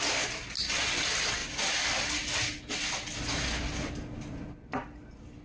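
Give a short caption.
Sanrenmu folding multitool knife being handled: its saw blade is pulled open and folded back.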